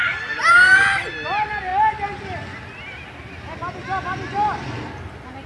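Distant high-pitched voices shouting and calling across a football pitch, with one loud rising yell about half a second in and fainter calls a few seconds later.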